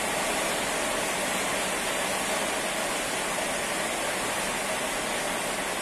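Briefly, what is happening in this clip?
Heavy rain falling steadily, a dense, unbroken hiss of water.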